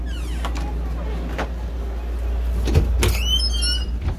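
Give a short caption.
Phone handling noise as the phone is carried.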